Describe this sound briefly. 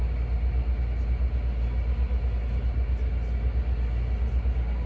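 Steady low rumble with a quick, slight flutter in loudness.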